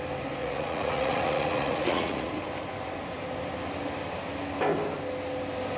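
Caterpillar 336 Next Generation excavator's diesel engine and hydraulics running steadily with a held whine as it swings its boom and demolition attachment, with two sharp knocks about two and four and a half seconds in.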